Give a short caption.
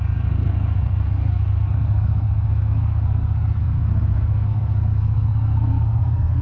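Steady low rumble of a vehicle under way, engine and road noise.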